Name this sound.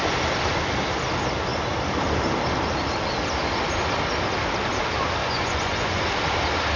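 ocean waves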